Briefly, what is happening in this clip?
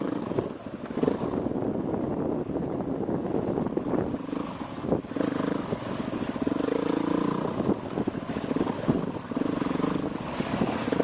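Dirt bike engine running under constantly changing throttle.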